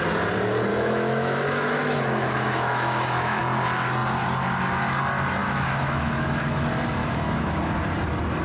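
Two drag cars, a turbocharged C3 Corvette and a classic Ford Mustang, launching and running at full throttle down the strip. The engine note climbs in pitch for about two seconds, drops, then holds and climbs again as the cars pull away.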